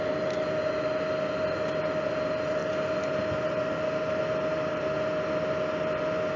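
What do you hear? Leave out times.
Steady whir of a small electric fan with a constant mid-pitched hum.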